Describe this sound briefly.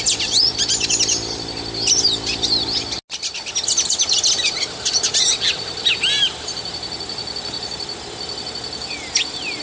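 European goldfinch singing: bursts of fast, liquid twittering phrases with a dry buzzy trill, separated by short pauses.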